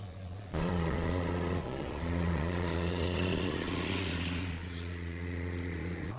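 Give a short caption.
Formula Truck race trucks' diesel engines running and driving past on the circuit, in several short clips that change abruptly.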